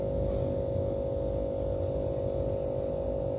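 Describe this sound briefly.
A steady hum holding one constant pitch, over a low rumbling background noise, with no distinct events.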